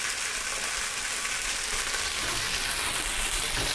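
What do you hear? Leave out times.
Marinated king prawns sizzling in hot oil in a frying pan.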